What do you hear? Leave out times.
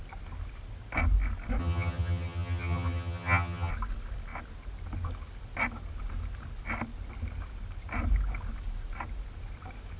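Hobie Revolution 16 kayak under way on the water.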